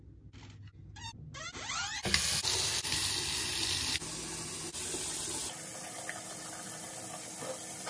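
Water running from a tap into a sink. The flow starts about a second in, builds to its loudest over the next second, and runs on steadily at a slightly lower level.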